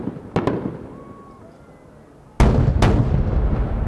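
Two 12-inch (300 mm) fireworks shells bursting with deep booms, under half a second apart, about two-thirds of the way in. Their senrin loads of many small sub-shells follow with a dense crackle and rumble. Two sharper bangs sound in the first second.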